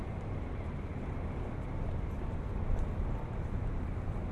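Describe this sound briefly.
Busy city street ambience: steady low rumble of road traffic.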